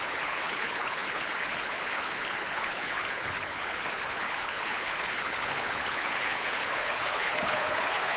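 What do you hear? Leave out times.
Large audience applauding steadily in a concert hall.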